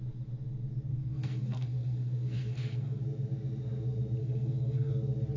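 Low, steady suspense drone from the film score, a deep hum with several layered tones that slowly builds. A few short knocks sound over it, a pair at about a second and a half to two and a half seconds in and again near the end.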